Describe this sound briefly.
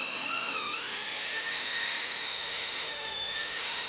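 Electric drill spinning a disc scrubbing brush against a ceramic washbasin, its motor whining steadily.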